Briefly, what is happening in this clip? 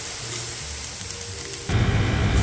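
Liquid nitrogen boiling off with a hiss as it is poured from a thermos onto a concrete floor and over a hand.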